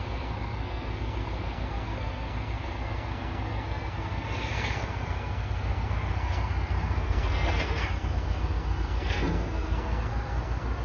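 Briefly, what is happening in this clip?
Caterpillar M318D wheeled excavator's diesel engine running steadily.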